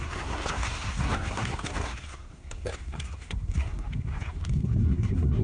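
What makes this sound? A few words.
splashing water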